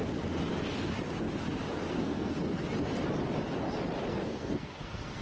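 Jet airliner engines running at high thrust, most likely a Southwest Boeing 737 taking off: a steady, loud rush of engine noise mixed with wind on the microphone. It dips briefly near the end.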